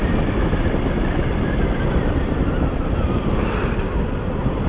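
Motorcycle being ridden along a road: engine and wind noise make a steady low rumble.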